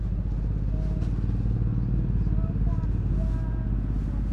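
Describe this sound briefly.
Steady low rumble of an engine running at idle, with faint voices of people talking in the background.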